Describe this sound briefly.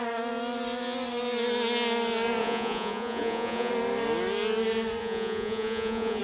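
Several 85cc two-stroke speedway motorcycles racing on a dirt oval, their engines rising and falling in pitch as the riders shut off and open up through the corners.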